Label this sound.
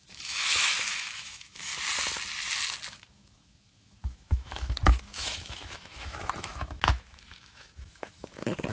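paper pages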